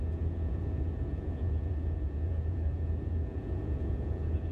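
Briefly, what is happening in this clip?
Steady in-cabin drone of an Airbus A320-232's IAE V2500 turbofan engines in flight, heard from a seat over the wing: a strong low hum under a wash of rushing noise, with faint steady whining tones above.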